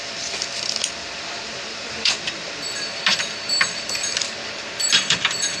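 Handling noise as a hard disk with its SATA cables is fitted into a DVR's metal case: scattered sharp clicks and light metal knocks. The sharpest comes about two seconds in, and a cluster of them comes near the end.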